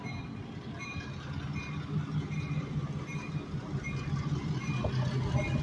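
EMD MP15AC diesel switcher locomotives passing close at low speed, their 12-cylinder diesel engines running with a low drone that grows louder partway through. A short high ringing note repeats a little more than once a second over the train noise.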